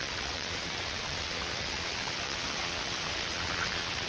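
Steady, even hiss of falling rain, with no distinct drops or other events standing out.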